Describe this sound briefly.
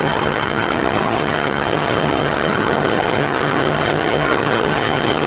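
Heritage passenger train rolling along the line: a steady rumble of wheels on rail, growing slightly louder.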